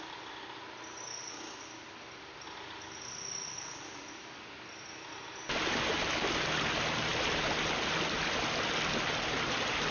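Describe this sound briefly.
Ford F-150 Lightning electric pickup's tyres driving through shallow standing water, a steady rush of splashing water.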